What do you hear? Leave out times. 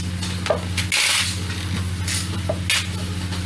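Irregular light metallic clicks and clinks of bolts and hand tools being handled while the bolts of a scooter's CVT transmission cover are taken off.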